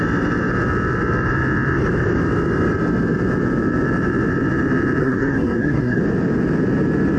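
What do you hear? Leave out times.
Yamaha R7's 689 cc parallel-twin engine running hard at speed.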